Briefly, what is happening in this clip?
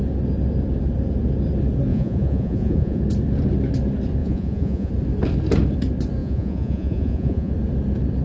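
A city bus's engine and rumble heard from inside the cabin: a strong, steady low hum while the bus is moving.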